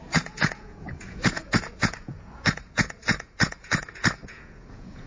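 Airsoft gun firing single shots: about eleven sharp snaps, some in quick pairs, then a run of roughly three a second, stopping a little past the middle.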